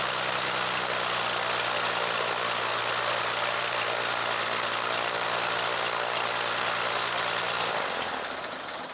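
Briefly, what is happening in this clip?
Uncowled air-cooled flat-six piston engine of a Lancair Legacy homebuilt aircraft running loud at low power on its first-ever start, the propeller turning.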